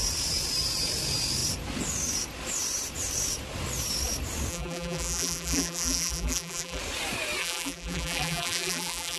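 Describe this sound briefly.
TIG welding arc on stainless steel tube.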